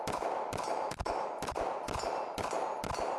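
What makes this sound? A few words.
pistol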